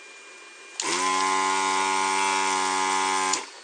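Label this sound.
desoldering gun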